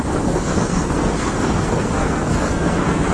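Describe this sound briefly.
Steady wind rushing over the microphone of a moving motorbike, with road and traffic noise under it.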